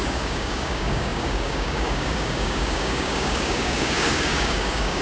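Wind buffeting the microphone: a steady rumbling hiss with no train passing, the hiss swelling briefly about four seconds in.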